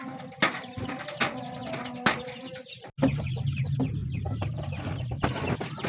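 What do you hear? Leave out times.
Cutting pliers snipping through wire mesh.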